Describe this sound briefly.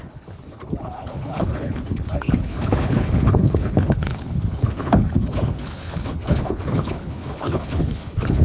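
Choppy sea water slapping and lapping against a floating layout blind's hull, with wind buffeting the microphone; the water noise swells and eases irregularly, with a couple of brief sharp knocks.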